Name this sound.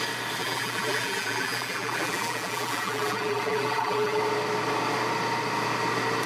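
belt sander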